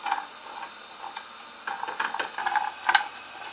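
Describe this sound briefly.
Walnut pieces being stirred with a spatula in a dry frying pan without oil: irregular scrapes and rattles as the nuts shift against the pan.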